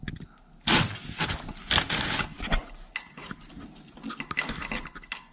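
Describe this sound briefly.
Hand handling of a snowmobile's skid plate and push-pin fasteners being fitted from underneath: scattered clicks, taps and short scrapes.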